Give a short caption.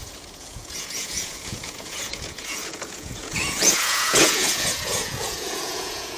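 Arrma Kraton 8S RC monster truck's brushless motor and drivetrain whining as it drives and accelerates.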